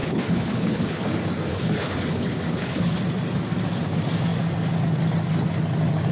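Model T speedster's four-cylinder flathead engine running steadily, heard from the car's open seat.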